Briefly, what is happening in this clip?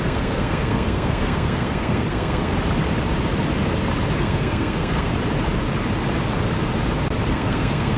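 Waterfall rushing in a steady, even roar of falling water.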